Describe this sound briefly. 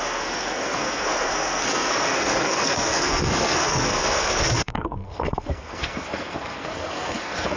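Water rushing and splashing around a kayak's hull.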